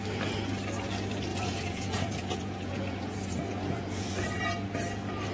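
Silicone spatula scraping chopped onion out of a non-stick frying pan into a pot of beans: faint soft scrapes and light taps, over a steady low hum.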